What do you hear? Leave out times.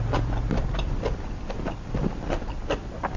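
Close-miked eating: a person biting and chewing crunchy food.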